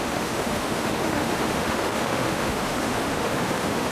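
Steady rain falling, an even hiss with no change in level, from a film soundtrack.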